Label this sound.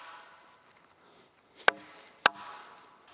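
hammer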